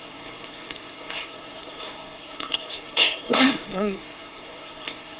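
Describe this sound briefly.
Eating at a table: scattered small clicks of a spoon and plate and mouth noises of chewing.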